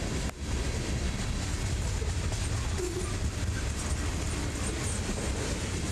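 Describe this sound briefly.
Freight train tank cars and covered hoppers rolling past close by: the steady, loud noise of steel wheels running on the rails.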